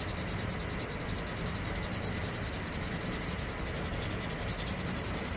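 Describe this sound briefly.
Graphite pencil held on its side, rubbed back and forth over paper in rapid strokes, thickly covering drawn lines with graphite.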